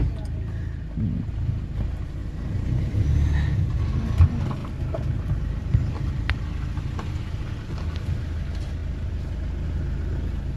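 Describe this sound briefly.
Car driving slowly, heard from inside the cabin: a steady low engine and road rumble.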